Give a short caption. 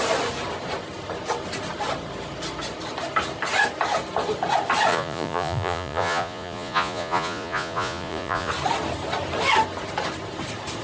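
Irregular rubbing and scraping with many short clicks, from gloved hands working fiberglass cloth and epoxy over a leading-edge mould during hand lay-up.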